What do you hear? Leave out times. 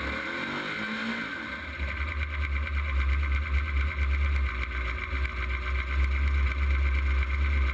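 Camaro drag car's engine idling with a loud, deep rumble, heard from inside the cockpit.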